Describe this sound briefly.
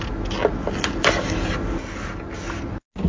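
Scattered light clicks and taps of long fingernails and hands handling a clear acrylic storage bin and a stick-on label.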